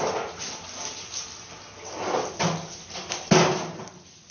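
Three short knocks or thumps, the last and loudest a sharp one about three and a half seconds in, over a faint steady hiss.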